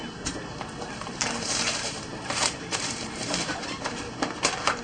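Cardboard trading-card hobby box being handled and opened by hand: scattered short rustling and scraping scratches, with a few light clicks a little after four seconds in.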